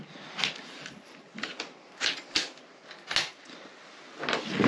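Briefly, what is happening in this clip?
Folding camp chair being assembled: its metal frame poles clicking and clattering as they are snapped into place.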